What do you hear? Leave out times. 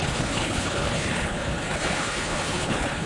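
Automatic through-hole component insertion machine running.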